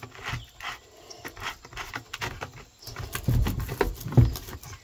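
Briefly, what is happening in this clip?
Handling noises from fitting a saw chain onto a DeWalt 20V chainsaw's bar: chain links clinking and rattling, scattered clicks and knocks of the saw's plastic body and metal bar on a wooden tabletop, and leather work gloves rubbing.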